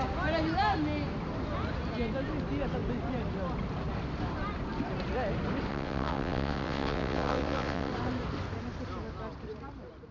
Soundscapes > Urban
071 PEDROINESBRIDGE TOURISTS WATER-PLAY 3
speaking, female, male, water, voices